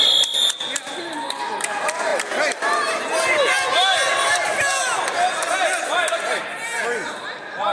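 Wrestling score clock's buzzer sounding one steady high tone for about a second at the start, marking the period clock running out. Many voices shout over it and afterwards.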